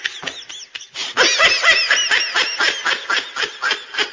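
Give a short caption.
High-pitched laughter in rapid repeated 'ha-ha' pulses, in two bouts.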